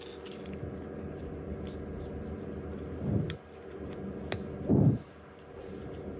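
Small-tool and handling sounds from work on a smartphone: a few sharp clicks and two dull knocks, the louder one about four and a half seconds in, over a steady low hum.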